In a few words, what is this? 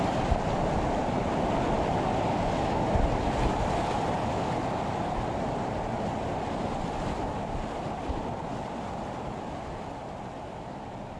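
whitewater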